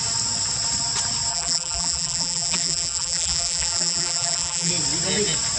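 Steady insect chorus, a constant high-pitched drone on two pitches, over a low rumble. A voice comes in briefly near the end.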